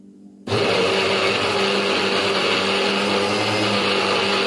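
NutriBullet blender motor switching on suddenly about half a second in and running steadily with an even hum, grinding Oreo biscuits into crumbs.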